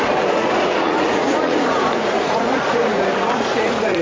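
Indistinct chatter of many people talking at once over a steady background hiss, with no single voice standing out.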